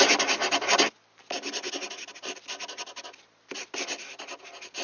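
Pen scratching on paper as it writes, in three quick runs of short strokes separated by brief pauses.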